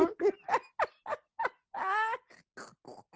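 Hearty laughter in a rapid run of short bursts, with one longer, drawn-out high laugh about halfway through.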